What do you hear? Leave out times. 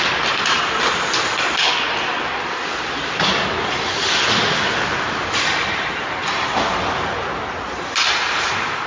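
Ice hockey play in an indoor rink: skates scraping the ice and sticks clacking, with several sharp knocks of the puck or players against the boards, echoing in the rink.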